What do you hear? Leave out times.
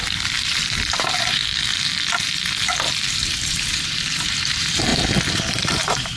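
Shrimp sizzling in a pan, with a few short clinks of a utensil stirring against the pan.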